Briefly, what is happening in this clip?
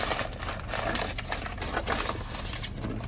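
Hands rummaging through loose clutter, with crinkling plastic or paper and small knocks.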